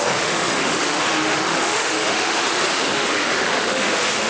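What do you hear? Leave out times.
A pack of IMCA stock cars racing, many V8 engines running loud together, their overlapping notes rising and falling as the cars pass through the turns.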